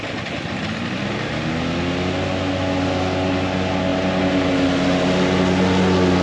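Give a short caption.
John Deere mowers running.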